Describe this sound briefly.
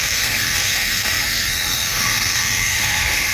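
Kemei electric shaver-trimmer running with a steady buzz as it is worked over chin and mustache stubble.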